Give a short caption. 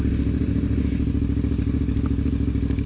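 KTM 1190 Adventure R's V-twin engine running under load in deep sand, heard from on the bike.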